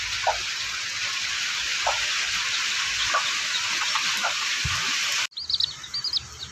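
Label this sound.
chicks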